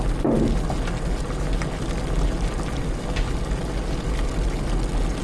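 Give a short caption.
Objects set down on a wooden tabletop: a soft knock.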